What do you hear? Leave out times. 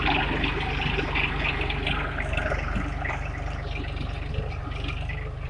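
Tractor engine running steadily while pulling a seed drill through tilled soil.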